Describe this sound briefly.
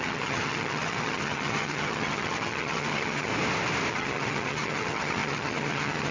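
Heavy rain pouring onto a tin roof: a loud, steady hiss of rain with no letup.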